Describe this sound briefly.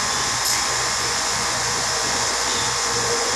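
Powered dental instrument running steadily in the patient's mouth, a continuous whine and hiss with a few faint clicks.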